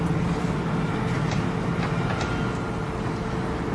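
Steady low machine-like hum under a spatula stirring thick halwa in a pan, with a few light clicks of the spatula against the pan about one to two seconds in.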